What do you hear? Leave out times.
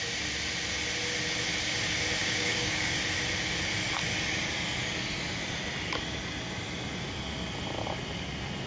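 Compressed air hissing out of a Champion HRA25-12 25 HP air compressor, a steady hiss that slowly fades, with a few faint clicks.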